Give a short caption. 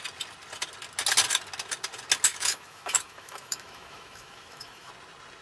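Sheet-metal panels, screws and the plastic housing of a Mr. Heater Buddy propane heater clinking and rattling as it is taken apart by hand, in irregular clusters of clicks with short pauses.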